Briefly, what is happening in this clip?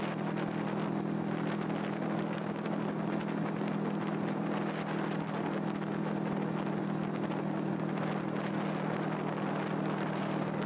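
A 1979 Suzuki GS425L's air-cooled parallel-twin engine running steadily under way, holding an even pitch as the motorcycle cruises at a constant speed, with wind rush over the microphone.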